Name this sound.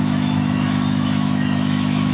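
hot air station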